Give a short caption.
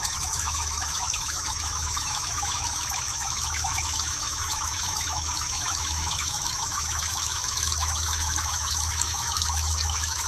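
Water trickling steadily from a tiered garden fountain, with a steady high insect drone and a low rumble underneath.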